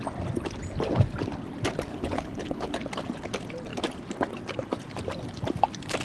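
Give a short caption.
Basset hounds wading through a shallow stream: water splashing and trickling around their legs, with many small irregular splashes.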